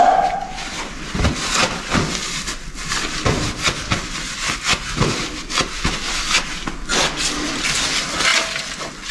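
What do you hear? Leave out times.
Hand work on a trailer axle hub.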